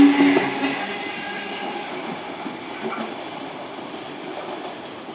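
Sydney Trains Tangara double-deck electric train pulling out of the platform: a steady electric hum for about the first second, then the rumble of its wheels on the rails slowly fading as it leaves.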